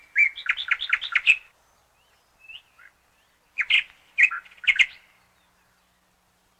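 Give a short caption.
A bird chirping.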